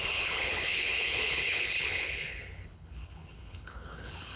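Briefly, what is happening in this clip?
Breath blown through chewing gum to inflate a large bubble-gum bubble.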